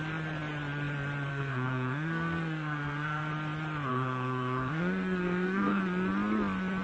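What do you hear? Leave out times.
Two-stroke chainsaw ripping a log lengthwise in a chainsaw mill, running under load.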